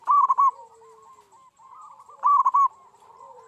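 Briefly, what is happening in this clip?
Local zebra dove (perkutut) cooing.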